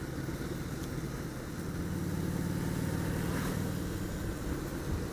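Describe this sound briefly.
Motorcycle engine running on the move, with steady wind and road noise.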